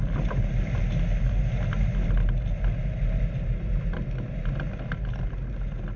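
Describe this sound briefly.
Wind rushing and buffeting over a camera mounted on a hang glider in flight. It makes a loud, steady low rumble with scattered crackles.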